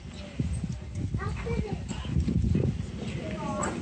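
Hoofbeats of a horse going round a sand showjumping arena: irregular dull thuds, loudest a little past the middle, with a voice heard near the end.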